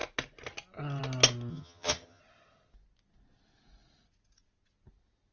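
Sharp clicks and knocks of a small black effects-pedal enclosure being handled and set down on a wooden workbench, loudest about one and a half seconds in. Then only a few faint handling ticks.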